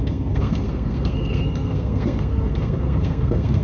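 A wooden rolling pin stirring and mashing thick rice-flour dough in an aluminium pot, with soft scrapes and knocks over a steady low rumble. The flour is being worked into the boiling gruel to keep lumps from forming.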